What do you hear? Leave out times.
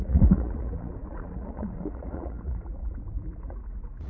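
Spinning reel's drag buzzing as a hooked sea trout pulls line off against it.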